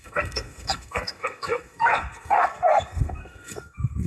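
Hare hound giving tongue in a quick run of short, pitched barks, about three a second, the loudest about two to three seconds in, as it runs a hare hunt.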